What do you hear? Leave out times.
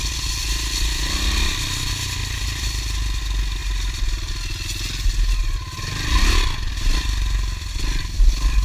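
Honda CRF110F pit bike's small air-cooled four-stroke single-cylinder engine running and revving up and down while being ridden, with a few sharp knocks from the bike going over bumps.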